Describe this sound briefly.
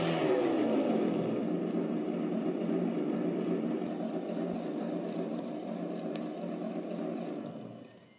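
Simulated engine sound from a GT Power RC engine sound module's small speaker.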